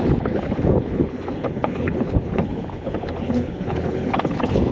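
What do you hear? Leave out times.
Hydraulic excavator working a ditch: its diesel engine runs under load while the wide ditching bucket scrapes and scoops wet soil, with repeated clunks and scrapes of steel on earth. Wind buffets the microphone.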